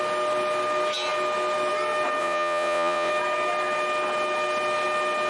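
A workshop machine running steadily: a constant whine of several steady tones over a hiss, with a short burst of rougher noise about a second in.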